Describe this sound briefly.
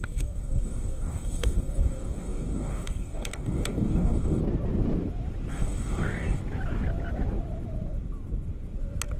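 Wind rushing and buffeting on a handheld action camera's microphone in paragliding flight.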